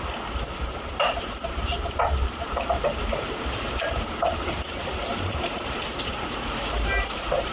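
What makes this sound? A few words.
frying onions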